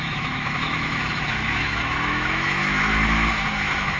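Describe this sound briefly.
Motor vehicle engine running while driving slowly along a street.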